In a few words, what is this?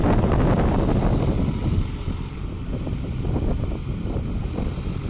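tractor engine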